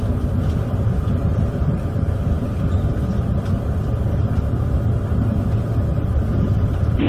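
Wind and heavy sea aboard an oil tanker pitching through storm waves: a steady low rumble and rush of wind and breaking water, with no distinct impacts. Near the end it changes abruptly to a louder, duller rush of storm noise.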